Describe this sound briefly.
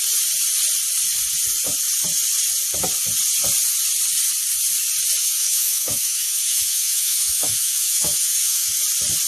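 Minced pork frying in hot oil in a nonstick pan, stirred with a wooden spatula: a steady, high sizzle with frequent small clicks.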